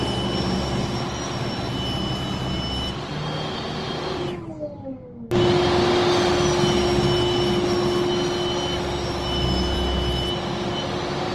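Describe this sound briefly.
Table saw running and ripping thin strips off a white acrylic board, in two runs. After the first run the blade winds down with a falling pitch.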